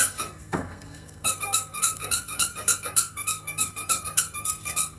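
Rapid run of short high-pitched squeaks, several a second. It stops about half a second in and picks up again about a second later.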